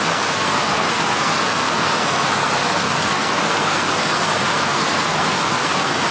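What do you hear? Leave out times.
Fan running at a constant speed.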